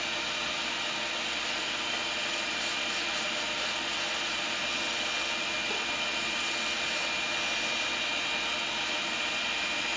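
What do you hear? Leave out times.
Vacuum running steadily with the hiss of a compressed-air blow gun clearing dust out of a drilled anchor hole in a concrete foundation wall, cleaning it so epoxy will bond.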